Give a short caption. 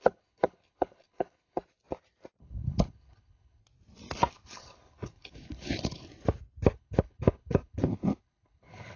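Kitchen knife chopping and slicing vegetables, among them a red bell pepper, on a wooden cutting board.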